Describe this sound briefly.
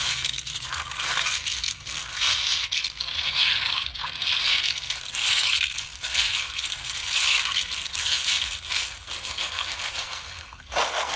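Blood clams being washed in a woven basket dipped in water: water sloshing and the shells rattling and grinding against each other in repeated rubbing and swishing strokes.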